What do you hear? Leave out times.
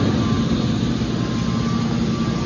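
Hydraulic scrap metal baler running: a steady hum from its electric motor and hydraulic pump.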